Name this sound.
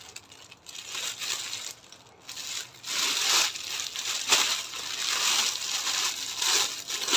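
plastic bag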